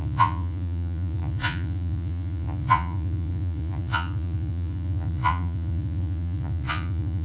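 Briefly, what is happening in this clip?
Relays inside a Meross smart power strip clicking as its outlets are switched on and off from the phone app.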